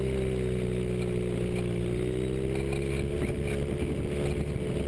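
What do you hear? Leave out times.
Joyner dune buggy's engine, breathing through a Weber 45 DCOE carburettor and a home-built big-tube header, running hard under way across sand. Its speed eases off and picks up again a couple of times.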